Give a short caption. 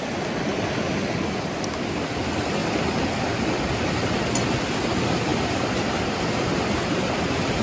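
Rocky stream running over stones in small rapids: a steady, even rush of water.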